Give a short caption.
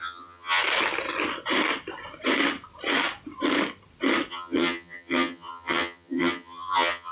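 Crushed flavoured ice being bitten and chewed in big mouthfuls.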